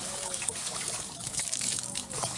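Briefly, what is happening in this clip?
Water trickling and gushing around hoses at a portable water pump, with a few knocks from the gear being handled. The water is being run through the discharge pipe to prime the pump.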